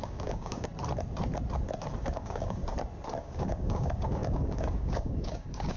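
Several horses' hooves clip-clopping on a tarmac lane, a close, dense run of overlapping strikes over a steady low rumble.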